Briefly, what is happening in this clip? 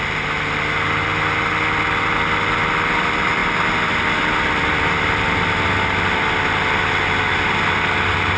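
Paramotor engine running steadily in flight.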